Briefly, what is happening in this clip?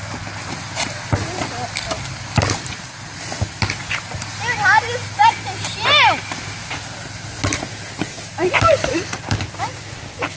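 Basketball bouncing on an outdoor court.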